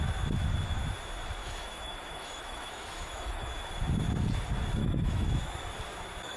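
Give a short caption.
Outdoor forest ambience.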